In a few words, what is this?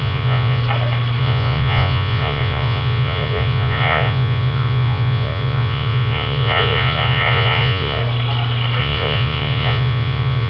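hum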